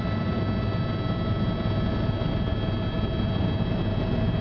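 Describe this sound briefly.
Light aircraft engine and propeller droning steadily, heard from inside the cabin: a deep rumble with a constant high whine over it.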